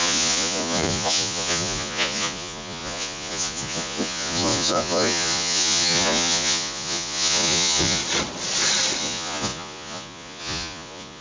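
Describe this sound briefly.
Rustling and scattered knocks and clinks as someone moves about on straw and handles things off camera.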